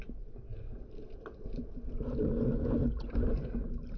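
Underwater sound on an action camera: low, muffled water noise and bubbling with scattered small clicks as a spearfisher handles a speared fish on his speargun shaft. Near the end the diver breaks the surface and the sound opens up into open-air splashing.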